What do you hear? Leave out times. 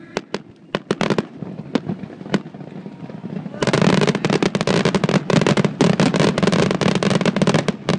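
Fireworks display: aerial shells bursting in quick succession with sharp bangs and crackles.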